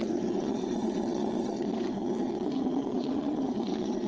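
ESS One Plus engine-sound module on a Losi Baja Rey RC truck playing a simulated engine idle through its speaker, a steady even drone while the truck sits stopped.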